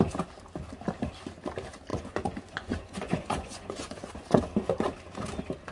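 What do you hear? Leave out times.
Four-week-old puppies chewing, gnawing and tearing at raw meat and bone.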